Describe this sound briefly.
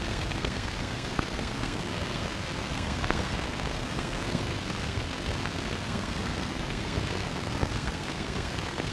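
Steady hiss with a few faint scattered clicks: the background noise of a silent film transfer, with no soundtrack of its own.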